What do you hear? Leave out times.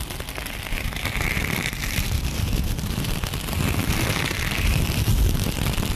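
Hands and fingers rubbing and working against each other close to a microphone.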